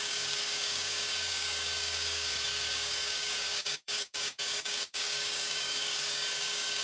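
Steady hiss with a low hum underneath, broken a little after halfway by four or five brief dropouts to silence.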